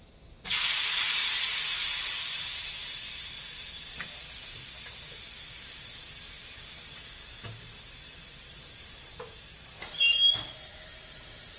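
A sudden loud burst of compressed-air hiss about half a second in from the Morgan Press injection molder's pneumatic injection system, run at about 60 to 65 psi, fading away over the next few seconds. A few light clicks follow, then near the end a brief metallic clatter with a short squeak as the molder's mold clamp is worked.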